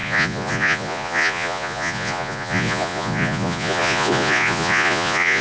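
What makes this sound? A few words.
duck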